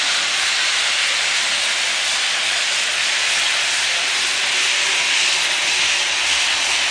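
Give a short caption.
Märklin HO model trains running on metal three-rail track.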